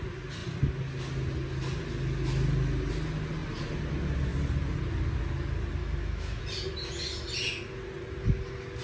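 Steady low rumble of background traffic that swells briefly, with a short burst of bird chirps about seven seconds in.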